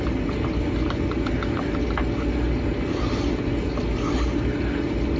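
Wooden stir stick stirring thick white acrylic pouring paint in a plastic cup, with light ticks against the cup wall several times a second, mostly in the first half, over a steady low background hum.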